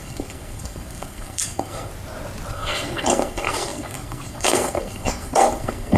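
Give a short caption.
Close-up eating sounds: chewing and mouth noises as noodles are eaten, with scattered sharp clinks of a metal fork and spoon against a ceramic bowl and a stone plate.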